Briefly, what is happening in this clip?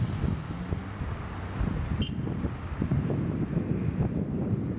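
City road traffic, with cars and buses passing and a continuous rush of engines and tyres.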